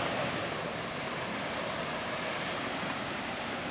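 Steady rushing wash of sea surf breaking against rocky shore, an even noise with no distinct events.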